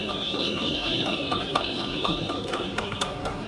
stormy day (force 7-8), wind blows through the riggings of the ships
the city, the country & me: june 13, 2013
Woudsend, The Netherlands